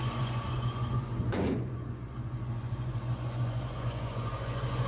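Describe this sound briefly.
Ford 289 V8 idling steadily.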